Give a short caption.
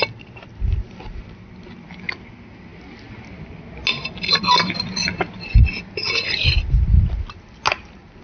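A metal fork clinking and scraping against a plate in sharp, irregular clicks, with chewing in between.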